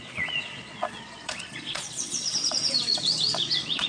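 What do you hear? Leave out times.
Birds chirping and trilling all around, many short repeated calls.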